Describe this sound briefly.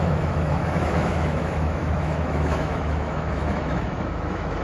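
Diesel engine of a CAT 930K wheel loader running steadily with a low, even drone while it pushes back snow banks.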